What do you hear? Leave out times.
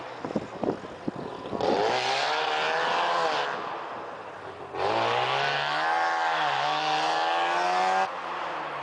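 1984 Mazda RX-7's carbureted 12A rotary engine with an open header, loud, revving up and falling back again and again as the car accelerates and lifts between cones on an autocross course.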